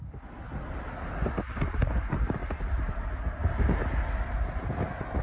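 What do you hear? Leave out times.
Wind rushing and buffeting on the microphone from a moving vehicle at highway speed, over steady road noise.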